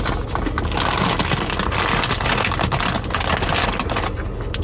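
Crunching of caramel and cheddar popcorn being chewed close to the microphone: a dense run of crackly snaps that starts about a second in.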